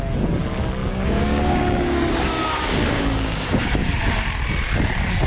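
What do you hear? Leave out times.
OMPHOBBY M7 electric RC helicopter's rotor and motor whine, its pitch sliding up and down as it manoeuvres.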